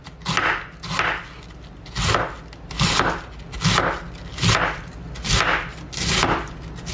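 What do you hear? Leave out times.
Kitchen knife shredding a head of cabbage on a wooden cutting board.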